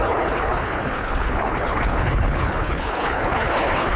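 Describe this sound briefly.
Airbus A350-900 airliner on final approach.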